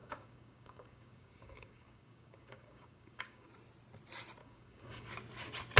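Foam magnet shapes being pulled off and handled on a metal baking tray: scattered light clicks and taps, then one sharp knock near the end as the tray is moved.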